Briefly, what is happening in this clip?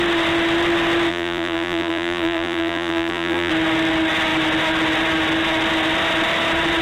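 Small multirotor drone's electric motors and propellers heard from its onboard camera: a loud, steady buzz whose pitch drifts slightly up and down as the throttle changes in flight.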